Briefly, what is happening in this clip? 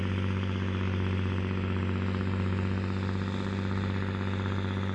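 Straight-piped John Deere 8530's six-cylinder diesel running hard at a steady pitch under full load while pulling a weight-transfer sled.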